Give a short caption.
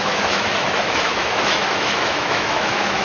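Nitric acid fizzing as it reacts with metal: a steady hiss with faint crackles, and a faint low hum underneath.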